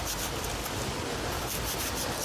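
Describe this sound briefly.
Kitchen knife cutting into a whole raw onion held in the hand, a quick run of short crisp crunches of the blade through the layers, over a low steady rumble.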